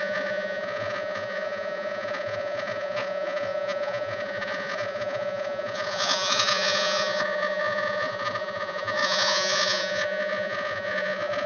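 Hydraulic pump of a LESU 945 Liebherr RC excavator whining steadily while the boom, arm and bucket are worked, its pitch sagging briefly now and then. There are two short bursts of hiss, about five and a half and nine and a half seconds in.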